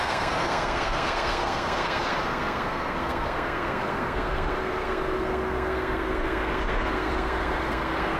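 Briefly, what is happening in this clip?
Jet airliner engines running.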